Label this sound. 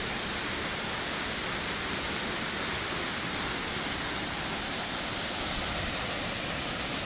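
waterfall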